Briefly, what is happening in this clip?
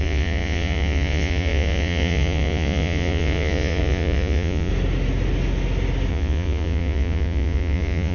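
Caterpillar 349F hydraulic excavator's diesel engine, a Cat C13, running under load while digging and swinging.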